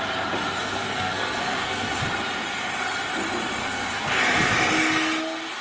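SER Stirling 0-6-0 steam locomotive No. 65 moving slowly along a platform with a steady hiss. About four seconds in, a louder hiss of steam lasts about a second, followed by a short steady tone.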